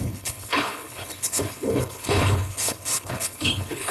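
Steel spoon clinking and scraping against a small stainless steel pot while stirring jaggery as it melts into syrup, with about three sharp knocks and a few lighter taps between them.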